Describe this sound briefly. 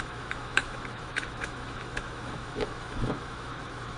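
Small metal clicks and taps of screws and a screwdriver against a Carter mechanical fuel pump's body as it is put back together, with a handful of sharper knocks, over a steady low hum.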